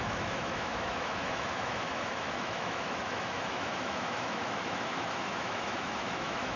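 Steady rushing of whitewater river rapids, water pouring over rocks.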